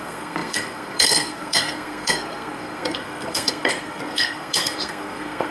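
Glass bowls and plates clinking and knocking as chopped tomato is handled between them: about a dozen sharp clinks at irregular spacing, the loudest a little over a second in.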